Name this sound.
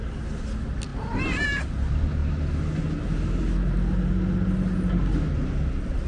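cat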